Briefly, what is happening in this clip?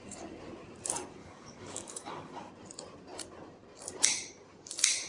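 Scissors snipping fresh red chili peppers into a bowl: a series of short, sharp cuts.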